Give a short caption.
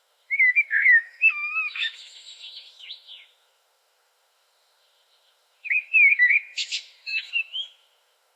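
A songbird singing.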